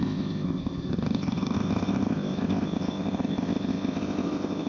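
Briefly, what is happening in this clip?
Rebuilt small engine of a home-built lawn tractor running hard under load in the snow, its revs rising and falling as it is throttled.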